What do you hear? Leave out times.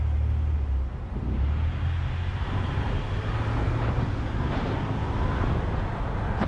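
A car driving in traffic.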